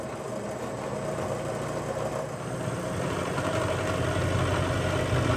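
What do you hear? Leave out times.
Bridgeport milling machine's end mill cutting into the cast iron differential housing of a Dana 60 axle: a steady machining noise over the motor hum, growing gradually louder as the cutter bites into the metal.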